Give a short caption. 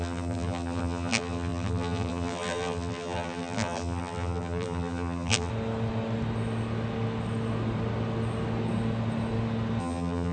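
Steady low mechanical hum that does not change, with a few short sharp clicks.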